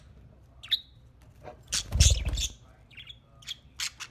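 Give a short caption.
Pet budgerigars chirping and chattering in quick, busy runs of short high notes. A few low muffled bursts come through.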